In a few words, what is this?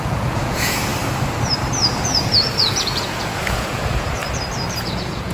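bird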